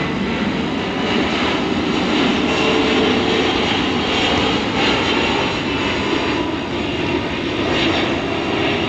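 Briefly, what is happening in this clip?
Airbus A330-200's twin General Electric CF6-80E1 turbofans on final approach to land, a continuous jet rumble that grows steadily louder as the airliner comes nearer.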